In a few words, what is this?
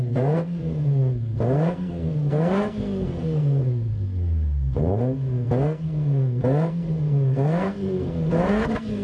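car exhaust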